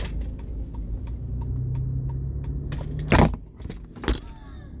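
Low hum inside a car in the rain, with scattered raindrops tapping on the windshield and roof. Two louder thumps come about three and a half and four and a half seconds in.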